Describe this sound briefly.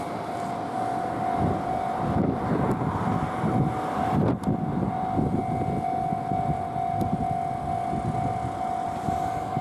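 Cars passing on a road.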